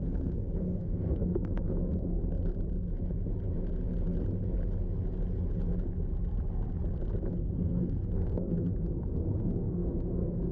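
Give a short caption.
Ride noise from a cyclocross bike ridden off-road: a steady low rumble with many small rattles and clicks throughout.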